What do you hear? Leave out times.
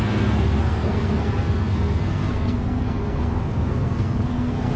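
Busy street traffic: motor vehicles running and passing, with a steady low engine rumble and hum.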